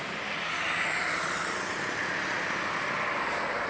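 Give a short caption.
Jet engine noise from Boeing 737-800 airliners' twin CFM56-7B turbofans at takeoff thrust: a steady, broad noise.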